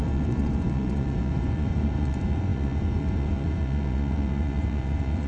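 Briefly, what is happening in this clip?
Jet airliner's turbofan engines at climb power during takeoff, heard inside the cabin: a loud, steady rumble with a steady whine of several tones over it.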